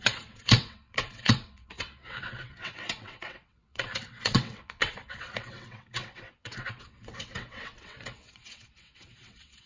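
A pencil pressed and rubbed along the fold of a folded paper plate to crease it: irregular scraping with sharp clicks.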